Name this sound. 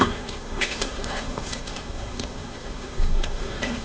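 plastic housing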